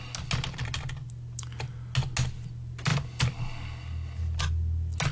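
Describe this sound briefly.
Computer keyboard keystrokes and clicks, irregular and spaced out, as cells are selected and deleted in a spreadsheet.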